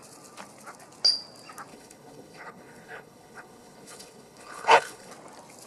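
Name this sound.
goose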